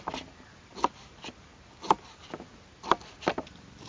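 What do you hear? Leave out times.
Kitchen knife chopping peeled raw banana into small dice on a plastic cutting board.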